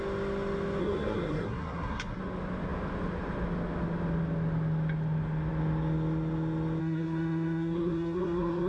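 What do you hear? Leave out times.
Mini John Cooper Works (R56) 1.6-litre turbocharged four-cylinder, heard from inside the cabin at full throttle.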